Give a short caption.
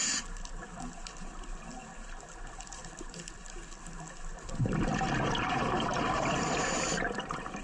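Scuba diver breathing through a regulator underwater: rushing, gurgling bursts of exhaled bubbles and a high hiss on each breath, two breaths in all.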